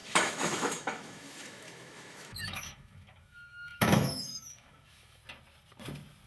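Paper rustling as a file register is handled. About four seconds in, a steel cupboard door is pulled open with a sharp metallic clank and a brief squeak, followed by a few light knocks.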